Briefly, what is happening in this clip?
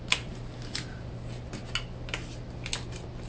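Hands pressing and smoothing taped cardstock against a cutting mat: faint paper rustling and scattered light ticks and taps, over a steady low hum.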